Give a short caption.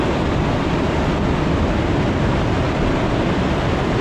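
Ocean surf breaking and washing up the beach below the cliffs: a steady, unbroken rush of water, with wind buffeting the microphone.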